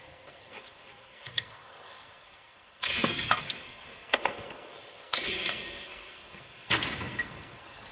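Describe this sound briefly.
Hand tools working on the thermostat housing bolts of a car engine: a few light metal clicks.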